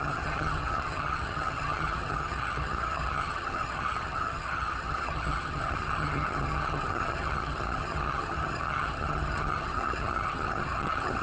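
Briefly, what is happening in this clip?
Small wheels of freeline skates rolling steadily over asphalt: a continuous rumbling hiss with scattered small ticks from bumps and grit in the path surface.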